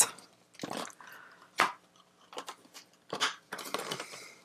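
Small clear plastic box of washi tape rolls being handled: scattered plastic clicks and taps, then a longer crinkly rustle near the end.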